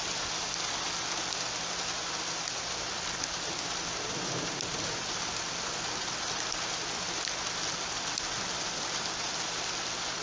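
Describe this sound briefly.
Steady rain falling.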